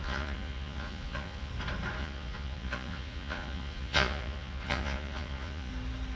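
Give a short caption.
Tracked excavator's diesel engine running steadily while its bucket moves rock, with irregular sharp clunks and clicks of stones knocking together and scraping.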